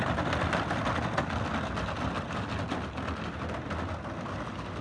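Wheeled plastic trash cans towed behind a golf cart rolling over a gravel driveway: a loud, steady crunching rattle of wheels on gravel. It eases off slightly as the train moves away.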